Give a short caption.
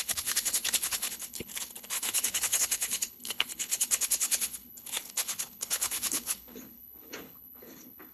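Cordless Dremel Stylus rotary tool running at high speed as its bit grinds holes into an ash goblet stem.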